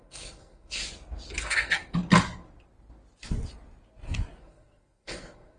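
Scattered short rustles and light knocks from objects being handled on a workbench, the loudest about two and a half seconds in.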